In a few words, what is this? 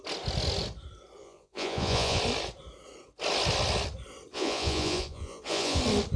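breath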